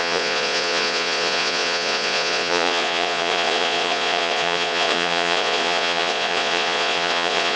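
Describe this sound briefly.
Belt-driven 1935 engine lathe running, powered by its 1.5 kW electric motor through a belt and dry-clutch pulley, giving a steady mechanical whir.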